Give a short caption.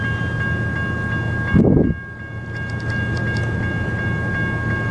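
Railroad crossing bell ringing steadily while the crossing lights flash and the gate arms lower, warning of an approaching train.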